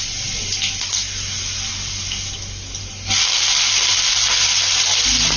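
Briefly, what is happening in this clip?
Food frying in hot oil in a pan.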